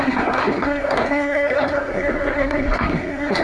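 Forklift moving slowly, its motor giving a steady whine made of several even tones, with scattered light clicks and knocks.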